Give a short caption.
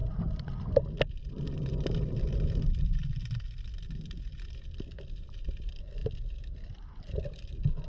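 Underwater sound through a submerged camera while freediving: a steady low rumble with muffled gurgling that swells several times, and a few sharp clicks.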